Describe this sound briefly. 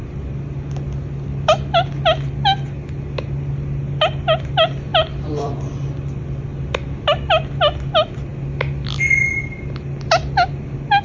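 Indian ringneck parakeet giving bursts of short, harsh calls, three to five in quick succession each time, four bursts in all, each call dropping slightly in pitch.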